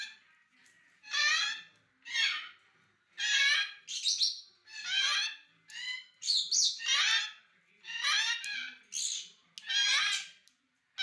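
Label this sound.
parrot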